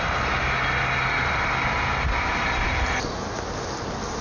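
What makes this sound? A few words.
buzz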